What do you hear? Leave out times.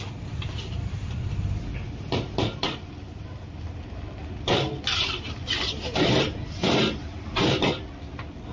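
Metal spatula striking and scraping a wok in quick irregular runs of clangs while fried rice is stir-fried, over a steady low rumble.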